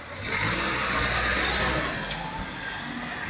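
A car passes close by: its engine and tyre noise swells about half a second in, then fades over the next couple of seconds.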